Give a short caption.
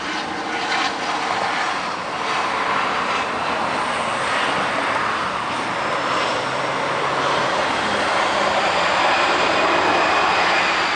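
Jet airliner's engines passing.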